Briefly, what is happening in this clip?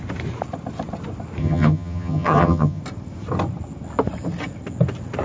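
Irregular knocks and splashes aboard a small fishing boat.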